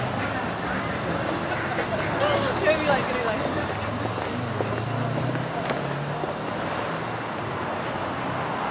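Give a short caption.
Downtown street ambience: car traffic moving along the street, with passers-by talking in the background.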